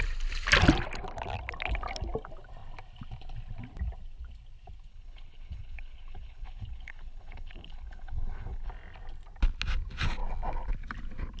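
Splashing at the surface as a spearfisher goes under, about a second in, followed by the low, muffled rumble of water heard underwater, with a cluster of sharp clicks and rushes of noise near the end.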